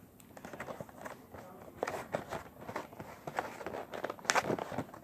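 Hands picking and tugging at a sealed plastic toy box: irregular crinkles, taps and clicks of the packaging, with a sharper click near the end. The seal is holding and the box will not open by hand.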